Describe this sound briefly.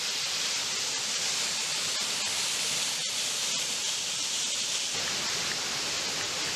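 Steady hiss of rushing water from a mountain stream or waterfall, changing in tone abruptly a couple of times.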